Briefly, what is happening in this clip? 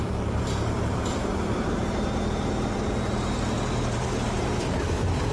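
Diesel engine of a Mack truck carrying a Schwing concrete pump, running steadily.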